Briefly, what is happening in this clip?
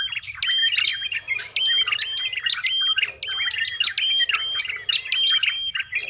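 Yellow-vented bulbul (trucukan) calling without pause: a fast, unbroken run of short repeated chattering notes.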